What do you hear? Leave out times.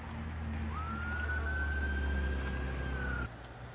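An emergency vehicle siren wails in four slow rise-and-fall sweeps, each louder than the last, over a steady low engine rumble. A heavier engine rumble swells under the last two sweeps, and the siren and that rumble cut off suddenly.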